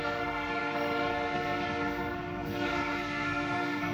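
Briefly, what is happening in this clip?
Multi-chime air horn of KCSM EMD GP38-2 locomotive 2064 held in long, almost unbroken blasts as part of a horn show.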